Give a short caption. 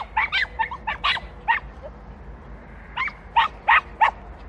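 Young podenco hounds yapping in quick runs of short, high-pitched yelps: the cry of hounds working a scent in bramble.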